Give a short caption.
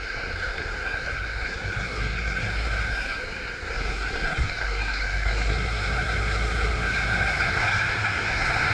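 Go-kart engine heard from the kart itself, its note climbing again and again as the driver accelerates out of corners, over a steady low rumble and a hiss from the wet track.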